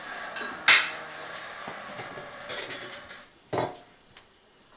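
Metal cookware being handled at a kitchen stove: a sharp, ringing clink about a second in and a duller knock about four seconds in, over faint room noise.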